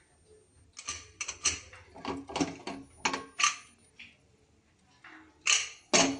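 Aluminium pressure cooker lid being worked loose and lifted off, with a run of metal clicks and clanks. The loudest clatter comes near the end.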